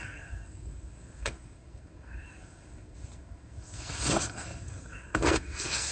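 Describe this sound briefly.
Handling and rustling noises: scattered clicks and short scrapes with a quiet stretch early on.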